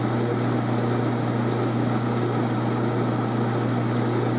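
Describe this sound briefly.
Atlas metal lathe running under power while a carbide insert turns down the outside diameter of a steel bar, a steady loud hum from the motor and drive.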